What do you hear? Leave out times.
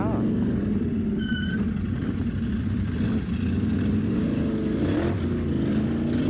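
ATV engine running steadily under throttle while riding, close to the microphone.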